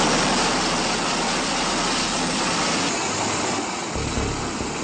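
Bell Boeing V-22 Osprey tiltrotor running, its turboshaft engines and spinning proprotors making a steady, rushing noise. About three seconds in, the sound changes and loses its highest part, and a few low thumps follow about a second later.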